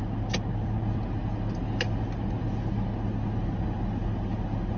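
Steady low hum of a parked car idling, heard from inside the cabin, with two brief clicks about half a second and two seconds in.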